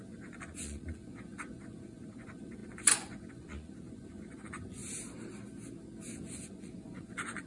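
Fine steel nib of a fountain pen scratching faintly across cheap ledger-pad paper in short strokes as it writes, with one sharp tick about a third of the way in.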